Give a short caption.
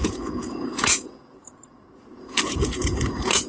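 A flat metal tool scraping and prying at the copper winding of a transformer core to strip the wire out.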